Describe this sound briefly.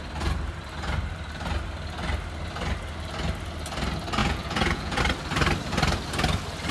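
Motorboat engine running steadily on a test run.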